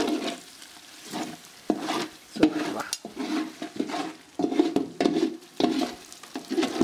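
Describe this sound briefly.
Metal ladles scrape and stir in a large aluminium pot of browned coconut residue, as coconut milk is cooked down into homemade coconut oil: a busy run of irregular scrapes and knocks.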